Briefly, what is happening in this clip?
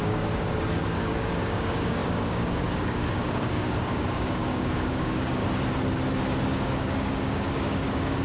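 Hypercar accelerating flat out from a standstill, heard from onboard.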